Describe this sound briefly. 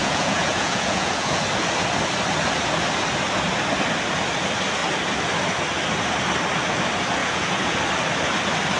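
Small waterfall: a sheet of water falling over a rock ledge and splashing into a churning pool, a steady, even rush of water recorded close up.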